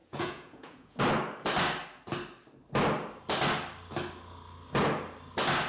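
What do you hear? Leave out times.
Chiropractic drop table thudding again and again as the chiropractor thrusts on the mid-back.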